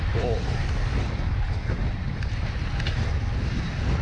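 Wind buffeting the microphone of a bike-mounted camera while riding a road bike into a strong headwind: a steady, loud low rumble.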